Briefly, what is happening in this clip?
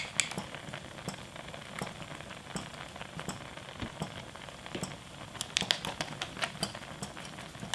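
Pot of clear Manila-clam soup at a rolling boil in a glass pot, bubbling and crackling steadily.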